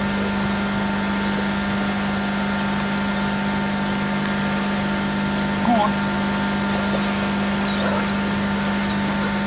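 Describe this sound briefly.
Steady electrical hum with constant hiss from the recording.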